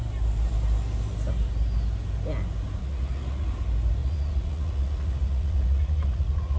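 Low, steady rumble of a car heard from inside its cabin, with a short high-pitched wavering sound near the end.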